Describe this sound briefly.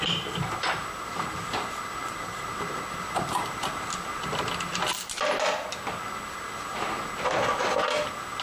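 Scattered metal clinks and knocks of tools and parts being handled while a metal lathe is set up to turn a piece between centers. They come in small clusters over a faint steady hum.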